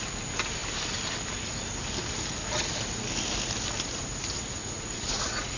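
Leaves and brush rustling, with a few light clicks and twig snaps, as a person pushes through dense jungle undergrowth, over a steady high-pitched insect drone.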